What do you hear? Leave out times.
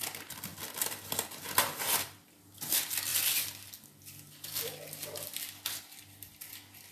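Scissors snipping and the baking paper rustling and crinkling in irregular bursts as the paper's edges are trimmed away around a metal baking tray.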